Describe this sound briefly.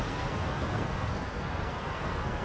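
Wind buffeting the microphone on a moving vehicle, over steady road and traffic noise.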